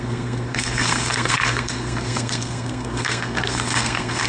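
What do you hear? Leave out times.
A sheet of unlined paper being folded and creased by hand: crisp crackling and rustling in several short bursts.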